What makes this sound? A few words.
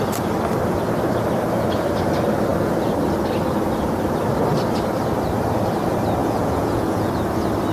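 outdoor ambience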